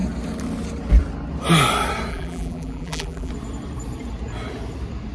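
Low steady rumble of a car running, heard from inside, with a single knock about half a second in and a short breath-like sound just after.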